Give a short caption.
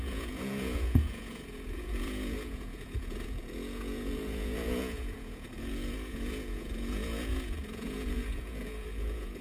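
Dirt bike engine revving up and down over and over as the rider works the throttle, with a constant low rumble and clatter of the bike underneath.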